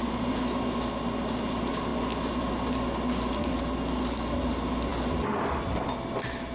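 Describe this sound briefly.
Table knife and utensils knocking against a ceramic plate and wooden board while cream cheese is spread on a croissant waffle.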